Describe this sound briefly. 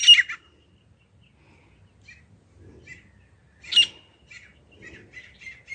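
Grey francolin calling.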